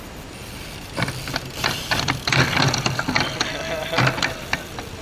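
A BMX bike riding over a wooden plank seesaw ramp: a run of sharp knocks and clatter as the tyres hit the plank and it tips, with one loudest knock a little under halfway through.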